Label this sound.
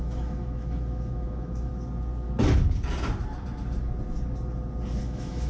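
train door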